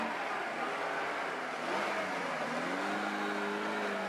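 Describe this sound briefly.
Lada Niva's engine revving up and down under load off-road, its pitch rising and falling again and again.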